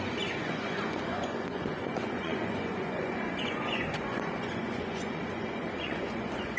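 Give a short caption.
Budgerigars giving a few short, scattered chirps.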